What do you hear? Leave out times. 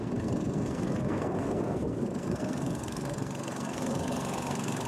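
Go-kart's small single-cylinder engine running as the kart is driven through a cone slalom.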